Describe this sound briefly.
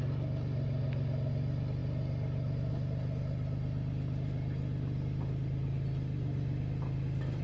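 A rock buggy's engine running steadily at low revs as it crawls slowly up a boulder, with a few faint knocks.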